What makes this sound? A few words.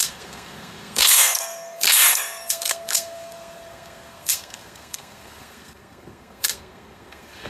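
rifle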